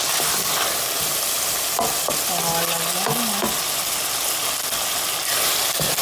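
Ground beef sizzling as it fries in its own fat in a pan, while a wooden spatula breaks up and stirs the meat, knocking against the pan about seven times.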